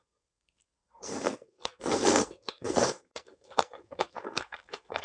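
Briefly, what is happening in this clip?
A person slurping spicy noodles and chewing them close to the microphone.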